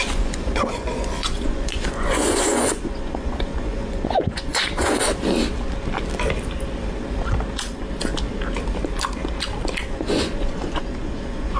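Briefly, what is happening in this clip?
Close-miked eating of black-bean-sauce noodles (zhajiangmian) with eggs.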